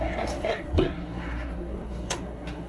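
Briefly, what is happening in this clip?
A few light clicks and knocks of kitchen things being handled at a counter.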